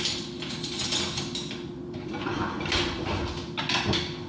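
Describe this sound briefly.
Kitchen utensils clattering and clicking as someone rummages through them for measuring spoons.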